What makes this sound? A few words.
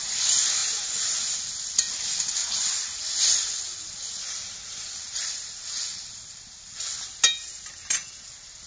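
frying pan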